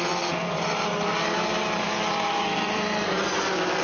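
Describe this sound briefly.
Several Hornet-class compact race cars with four-cylinder engines running together in a dirt-track heat race. Their engine notes rise and fall as the cars accelerate down the straights and lift for the corners.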